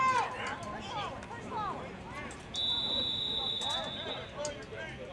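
Voices shouting and cheering at a football game. About two and a half seconds in, a referee's whistle blows one steady blast of nearly two seconds, blown to end the play after the tackle.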